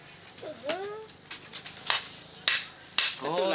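A long wooden branch knocking against rocks: about four sharp, irregularly spaced knocks, with a short rising-and-falling voice-like call about half a second in.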